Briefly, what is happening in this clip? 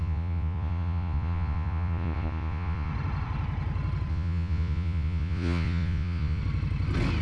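Indian Scout's 1133 cc V-twin idling steadily.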